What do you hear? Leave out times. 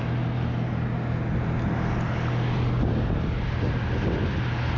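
An engine runs steadily at one constant speed.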